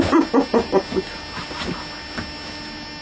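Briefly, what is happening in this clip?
Dog barking.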